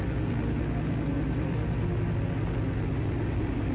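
Interceptor 48 pilot boat running at speed: a steady, loud engine drone mixed with wind and water noise.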